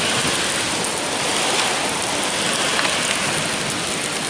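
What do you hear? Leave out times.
Heavy thunderstorm rain pouring down, a steady dense hiss of rain.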